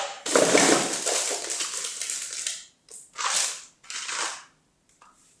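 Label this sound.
rustling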